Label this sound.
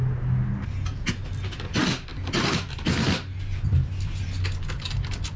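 impact wrench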